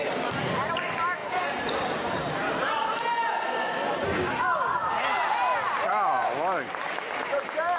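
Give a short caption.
Basketball game sounds in a gymnasium: a ball bouncing on the hardwood floor, over a steady echoing murmur of spectators' and players' voices.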